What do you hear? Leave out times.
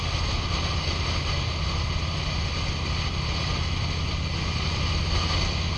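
2005 Harley-Davidson Road King's air-cooled Twin Cam 88 V-twin running steadily under way, with rushing wind on the microphone.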